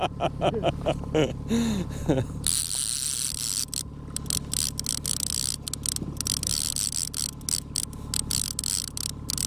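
Trolling reel being cranked to wind in a hooked fish: a fast run of mechanical clicks, then slower, uneven clicking as the cranking goes on.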